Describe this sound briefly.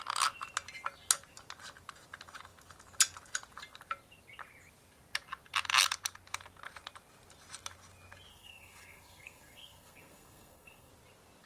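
Small metal clicks and light scraping of a screwdriver working the screws of a two-stroke magneto's contact-breaker points and ignition coil.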